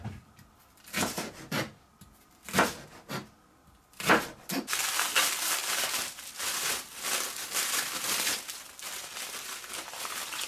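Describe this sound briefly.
Kitchen knife chopping a long green onion on a cutting board.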